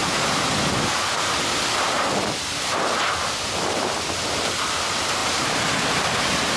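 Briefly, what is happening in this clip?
Heavy monsoon downpour in a thunderstorm.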